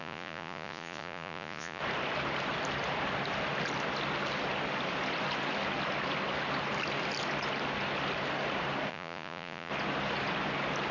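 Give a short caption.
Shallow river flowing over pebbles close by: a steady rush of water with a light splash or trickle now and then.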